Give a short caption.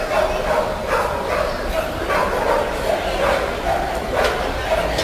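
A dog barking repeatedly in short, irregular yaps, with people's voices around it.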